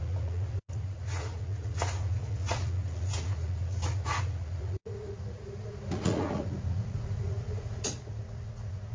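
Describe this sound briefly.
Kitchen knife chopping napa cabbage and leafy greens on a plastic cutting board.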